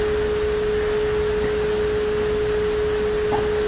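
A faint, steady single pure tone, a mid-pitched whine that holds one pitch, over low background noise.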